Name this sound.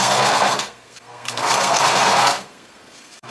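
sewing machine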